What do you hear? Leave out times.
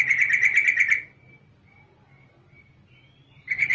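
Yellow-vented bulbul (trucukan) calling, presented as a female's call to draw males into answering.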